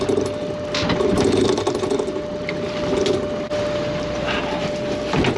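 Steady mechanical whine and rattle of machinery aboard a small fishing boat while a lobster pot is hauled up, with a few sharp knocks, the loudest near the end.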